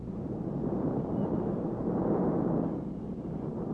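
Surf breaking on a rocky shore: a wave rushes in, swelling from about a second in and peaking near three seconds before falling away, over a low steady rumble.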